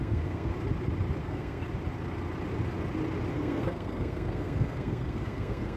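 Steady low rumble of motor vehicle noise, with faint indistinct voices about three seconds in.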